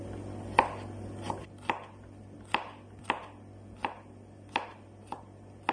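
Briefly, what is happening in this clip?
Kitchen knife chopping garlic cloves on a cutting board.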